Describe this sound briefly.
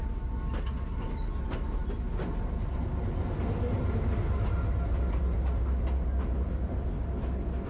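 Diesel-hauled passenger train running along the track, heard through an open carriage window: a steady rumble with the wheels clicking over rail joints.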